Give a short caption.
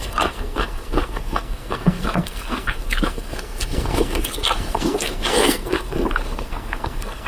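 Close-up eating sounds of a person biting into and chewing glazed braised ribs: wet smacking and sucking mouth noises with irregular sharp clicks of teeth on meat and bone.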